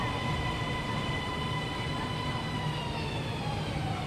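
Electric metro train pulling into the platform: its traction motors give a steady high whine over a low rumble, and the whine falls in pitch about three seconds in as the train brakes to a stop.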